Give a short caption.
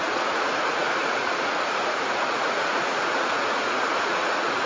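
Waterfall and river rapids, water rushing steadily over rocks.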